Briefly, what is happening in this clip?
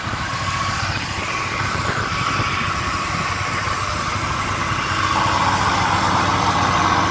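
International Harvester 3588 2+2 tractor's diesel engine running under load, pulling a chisel plow through the soil. It grows gradually louder as the tractor draws near.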